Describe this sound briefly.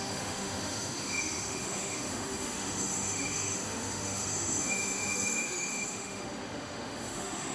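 A coupled E2 and E3 series Shinkansen train slowing at a station.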